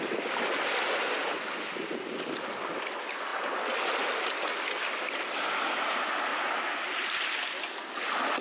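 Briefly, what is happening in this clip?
Small sea waves breaking and washing up a sandy beach, with wind buffeting the microphone.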